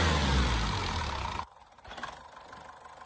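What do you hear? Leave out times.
Deutz F4L912 four-cylinder air-cooled diesel engine running.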